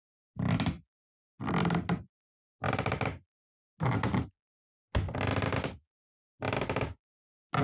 Sound effects > Objects / House appliances
Foley Creak Wood Floor Sequence Stereo
Floor Creak (Wood, Old) - Sequence. You can edit it with Reaper/Audacity/etc. Gear: Sony PCM D100.
creak, vintage, interior, squeaky, wood, house, woodcreak, steps, floor, squeaking, footsteps, wooden, rustic, squeak, floorboard, old, creaking